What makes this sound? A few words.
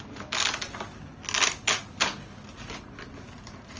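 kite fabric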